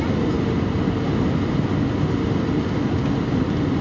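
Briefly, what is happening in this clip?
Steady cabin noise inside an Airbus A319-112 descending to land: the low roar of its CFM56 turbofan engines and the rush of air along the fuselage, with a faint steady hum through part of it.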